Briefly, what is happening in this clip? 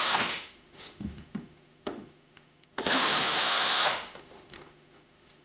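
Cordless drill backing stainless steel screws out of a cooler's hinge, running in two bursts.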